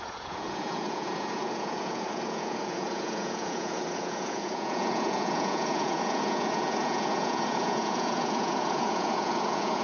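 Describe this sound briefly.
Helicopter noise.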